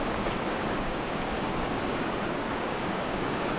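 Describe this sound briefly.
Stream water rushing steadily close to the microphone.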